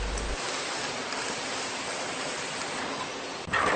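Stiff nylon-bristled brush scrubbing degreaser-soaked bicycle chainring teeth as the cranks are turned: a faint, steady scratchy rustle. A louder, short rustle comes near the end.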